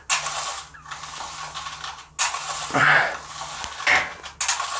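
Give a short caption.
Seat-belt retractor straps of a homemade dumbbell supporter paying out and reeling in as the dumbbells are pressed up and lowered.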